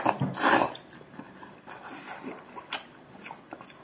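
Wide hand-pulled belt noodles slurped up loudly, two slurps in the first second, followed by quiet chewing with small scattered clicks.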